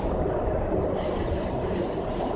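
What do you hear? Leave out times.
CAF FE-07 metro train with steel wheels running at speed, a steady loud rumble of wheels on rail.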